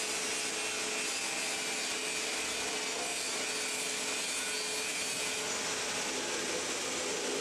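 Rotary heat press machinery running: a steady, unbroken hiss with a low hum of several steady tones beneath it.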